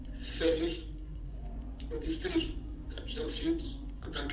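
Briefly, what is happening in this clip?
A man speaking in short phrases with pauses between them. His voice sounds thin and cut off at the top, as over a video-call line, with a faint steady low hum underneath.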